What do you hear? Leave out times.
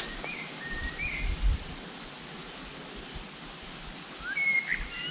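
Birds calling by the river.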